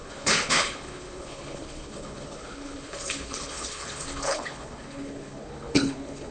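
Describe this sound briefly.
Steel ladle scraping and knocking against the sides of an aluminium pressure cooker while stirring frying onion-tomato masala. The strokes come irregularly.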